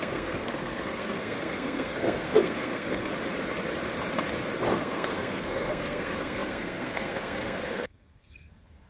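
Steady rain falling, an even hiss with a few faint drop ticks, that stops abruptly about seven and a half seconds in.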